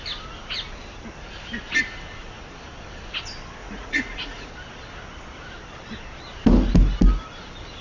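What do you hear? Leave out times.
Birds chirping in short, scattered calls.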